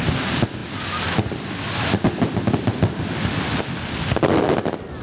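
Fireworks display: a rapid, irregular run of sharp bangs and crackling pops from bursting shells and ground fountains, over a steady rushing hiss.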